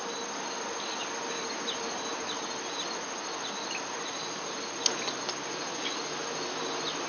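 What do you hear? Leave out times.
A steady high-pitched chorus of insects.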